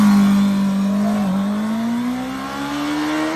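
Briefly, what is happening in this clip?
Honda CB650R's inline-four engine, restricted to 35 kW for the A2 licence, accelerating hard from a standing start and revving up through the gears.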